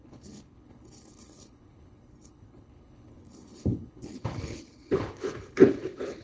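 Soft, repeated swishes of a brush dabbing joint compound onto a textured drywall wall. About halfway through, louder, irregular sounds take over: a dog whimpering and breathing hard, with brief whines.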